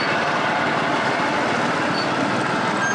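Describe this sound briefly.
Steady outdoor background rush, like wind or distant traffic, with a few faint, short high tones; no monkey calls are heard.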